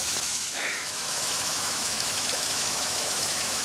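Water from a stone-wall garden water feature, its thin streams falling into the pool below with a steady, even splashing hiss.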